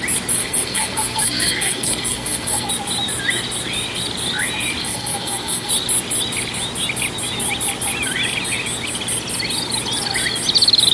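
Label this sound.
insects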